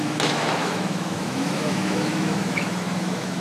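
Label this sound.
gunshot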